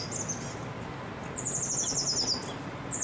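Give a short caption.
Small songbirds chirping: many short, high-pitched notes, a lot of them sweeping down in pitch, come in quick phrases one after another.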